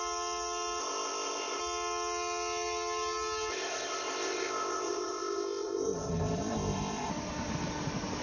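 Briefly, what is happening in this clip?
Express train's locomotive horn held as one long multi-tone blast, getting louder as the train nears.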